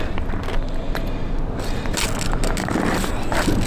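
Crunching and scraping of ice and slush at an ice-fishing hole as a tip-up is lifted out and the line handled, with scattered short clicks and knocks that come thicker in the second half.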